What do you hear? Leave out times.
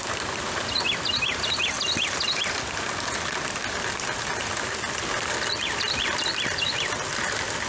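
Steady rain falling, a continuous hiss with a patter of drops.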